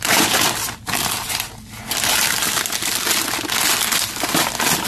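Plastic shipping mailer crinkling and rustling as it is pulled open by hand and a padded package is drawn out of it, with a louder crackle near the start.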